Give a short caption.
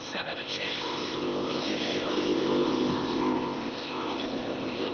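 Pack of asphalt late model race cars' V8 engines running at racing speed around a short oval, the sound swelling and fading as the field laps past.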